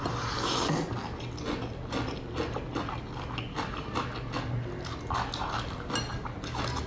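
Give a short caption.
Mukbang eating sounds: chopsticks clicking and scraping against a ceramic bowl as oily wide noodles are stirred and lifted, with wet chewing and slurping coming in irregular bursts.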